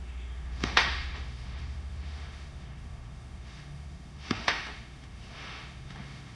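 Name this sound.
knock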